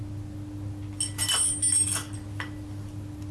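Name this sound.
weight plates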